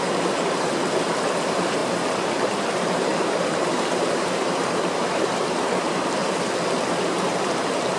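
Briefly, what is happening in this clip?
Mountain stream running over rocks: a steady, even rush of water.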